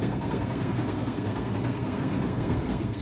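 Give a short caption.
A belt-driven bakery dough-rolling machine running with a steady mechanical rumble.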